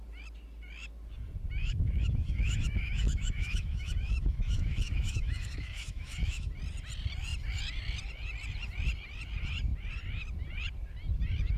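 A flock of Egyptian geese calling, with many short honking calls overlapping. Underneath, a heavy low rumble sets in about one and a half seconds in and is the loudest sound.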